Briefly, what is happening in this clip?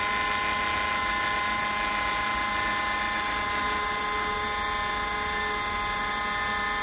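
Small CNC router spindle whining steadily as its bit cuts into a block of white foam, with the high hum of the machine's motors.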